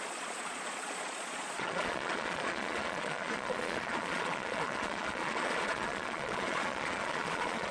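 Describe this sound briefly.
Mountain stream rushing over rocks, a steady wash of running water.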